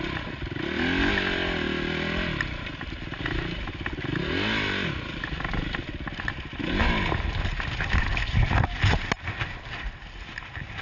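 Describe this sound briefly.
Enduro dirt bike engine revving up and down hard, again and again, as the rider accelerates and backs off along a rough forest trail.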